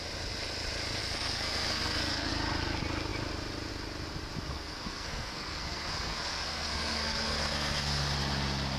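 A motorcycle rides past close by, then a car drives slowly past, engines running with tyre noise on the damp lane. The car's steady engine hum swells to its loudest about seven and a half seconds in, then fades.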